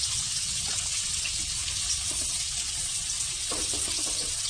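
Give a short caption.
Freshly added chopped red onion frying in hot oil with cumin seeds, a steady sizzling hiss.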